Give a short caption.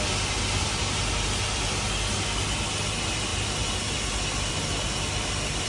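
Steady hissing background noise with no distinct events.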